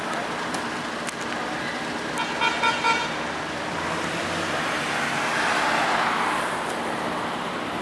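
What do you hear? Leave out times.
City street traffic: a steady hum of car engines and tyres.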